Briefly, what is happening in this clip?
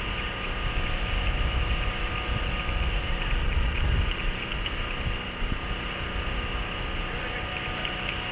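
Street traffic at an intersection: vehicle engines idling and running, a steady hum.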